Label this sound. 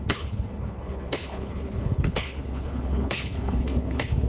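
pickaxe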